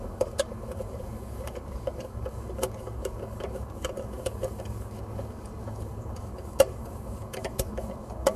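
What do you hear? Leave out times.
Hand screwdriver driving a sheet-metal screw to mount a potential relay in an air conditioner's control box: faint, irregular small clicks and ticks, with a few sharper clicks, over a steady low hum.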